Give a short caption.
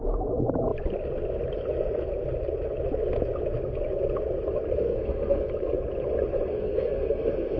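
Flowing water heard through a submerged microphone: a steady, muffled rushing.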